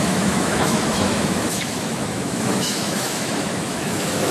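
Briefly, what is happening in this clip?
Automatic water bottling line running: conveyors and the rotary filling-capping machine make a steady, dense machine hiss.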